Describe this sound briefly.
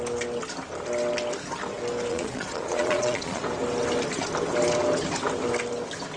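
Electrolux LWI13 top-load washing machine agitating a load in water.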